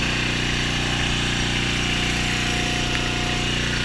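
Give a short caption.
A gas-engine hydraulic log splitter running steadily as it works.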